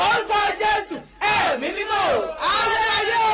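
Loud, impassioned shouted prayer. From about a second in, several voices overlap in a sustained, gliding chant-like shout.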